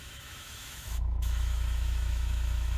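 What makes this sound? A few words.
airbrush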